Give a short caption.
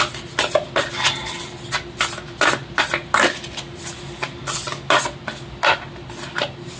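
A deck of Spirit Animal Oracle cards shuffled by hand: a continual run of soft, irregular card slaps and flicks.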